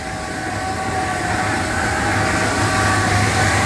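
Small wheels of a pull-along plastic shopping basket rolling over a tiled floor, a rumble that slowly grows louder, over a steady hum with a few faint steady tones.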